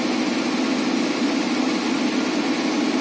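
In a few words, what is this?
concrete mixer truck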